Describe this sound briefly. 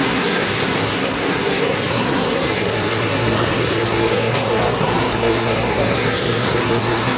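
New Holland Ghazi tractor's diesel engine running steadily as it drives a thresher, with the thresher adding a dense, continuous rushing rattle over the engine's even hum.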